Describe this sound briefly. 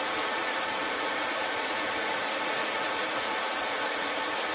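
CNC lathe turning a brass part dry, without coolant: a steady whir of the spindle and drives with the hiss of the cut.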